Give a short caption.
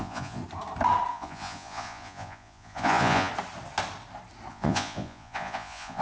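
Plastic clips of a Tesla Model S frunk cover panel popping loose as the panel is pulled up off the body, heard as a series of sharp snaps and plastic knocks.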